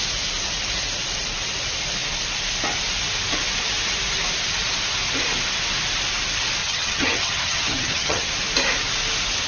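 Mutton liver sizzling and bubbling on a hot tawa griddle over a high flame, just after a splash of water went into the hot oil. A spatula scrapes and stirs the pieces a few times, mostly near the end.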